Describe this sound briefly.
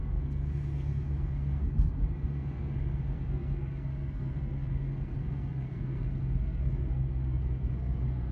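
Road traffic from a slow convoy of heavy trucks and escort vehicles: a steady low engine rumble.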